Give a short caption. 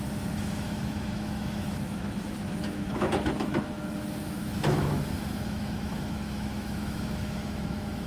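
2015 Kobelco SK140SRLC-3 excavator's Mitsubishi diesel engine running under hydraulic load as the boom, arm and bucket move.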